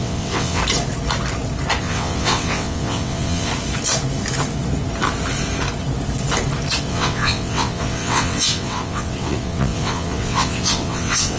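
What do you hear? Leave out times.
Close-up eating sounds: chopsticks clicking and tapping against ceramic bowls and plates at irregular moments, with chewing in between.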